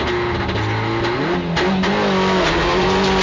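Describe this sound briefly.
Mitsubishi Lancer Evolution IX rally car's turbocharged four-cylinder launching from the stage start and accelerating hard through the gears, engine pitch climbing and dropping back at each upshift, heard from inside the cabin. Gravel clatters against the underbody throughout.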